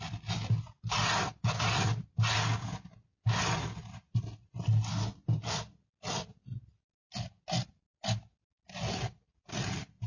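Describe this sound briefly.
Granular aquarium substrate being scraped and pushed into a slope by hand in a glass tank.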